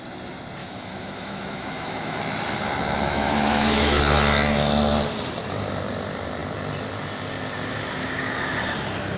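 A motor vehicle passing close by: engine and tyre noise builds over about five seconds to a peak, then drops off suddenly, leaving steady background traffic noise.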